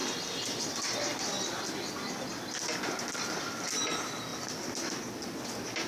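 Scattered light taps and cloth swishes from a puppy playing with a cloth on a hard concrete floor, with a few sharper knocks.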